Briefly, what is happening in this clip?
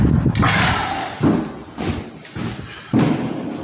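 Doors banging shut and scattered knocks and thuds from footsteps and phone handling.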